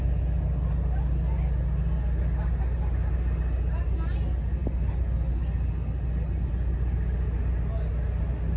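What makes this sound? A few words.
engine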